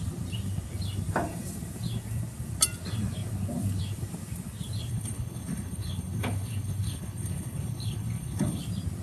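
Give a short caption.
A few sharp clicks and clinks of cooking utensils at the grill.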